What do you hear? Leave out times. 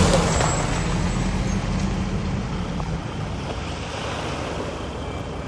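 Off-road 4x4 vehicle driving, engine and tyre noise.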